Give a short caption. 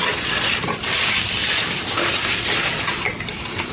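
Close-up eating sounds: chewing of crispy fried chicken nuggets.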